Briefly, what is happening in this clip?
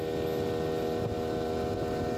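Outboard motor of a small boat running at a steady speed, with rushing water from the hull.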